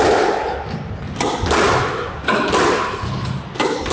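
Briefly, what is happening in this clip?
A squash rally.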